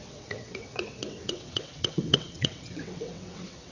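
A quick run of light metallic clinks from altar vessels being handled: about nine short ringing clinks over two seconds, roughly four a second, the loudest just past the middle.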